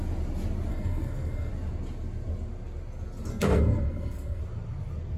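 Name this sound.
elevator door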